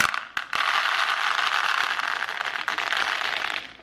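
Dried chickpeas poured from their package into a large bowl: a couple of single clicks, then a dense, steady rattle of the hard beans pattering into the bowl for about three seconds, stopping just before the end.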